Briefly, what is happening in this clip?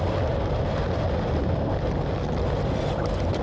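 Steady wind buffeting on the microphone over a constant rumble of movement at speed, with faint scattered ticks.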